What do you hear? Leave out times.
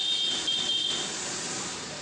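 A stove's flames roaring up around a frying pan, with food sizzling in the pan.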